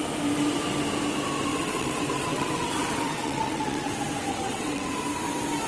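Chennai Metro electric train sliding along the platform as it slows into the station: a steady rush of wheels and air, with a whine that falls slowly in pitch throughout.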